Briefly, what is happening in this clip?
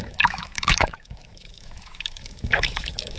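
Underwater sound during spearfishing: a steady low, muffled rumble of moving water with scattered clicks and knocks from the diver's gear.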